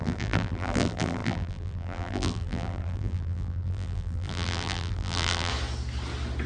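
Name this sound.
drawer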